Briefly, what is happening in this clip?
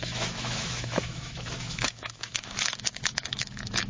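A Topps Magic trading-card pack wrapper being torn open and crinkled, and the cards handled. It makes a dense run of quick crackles and ticks through most of the stretch, over a steady low hum.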